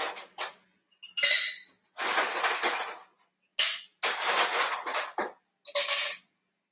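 Ice cubes clattering into a cocktail shaker in about five separate bursts, filling it to about half full.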